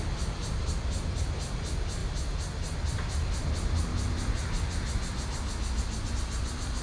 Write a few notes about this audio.
Birdsong, Cicadas sound, Traffic Sound, Dogs barking, The weather is very hot, Fighter flying through, Binaural recordings